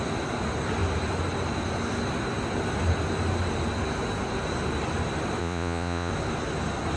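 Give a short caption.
LYAN-1850 solidboard laminating machine running: a steady industrial drone of motors and rollers, with a low rumble that swells and eases and a thin, steady high whine over it.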